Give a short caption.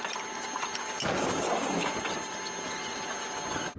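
Steady machine whine and hum from helicopter-loading gear and a cable winch in an aircraft cargo hold.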